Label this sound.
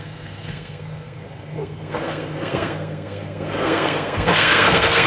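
water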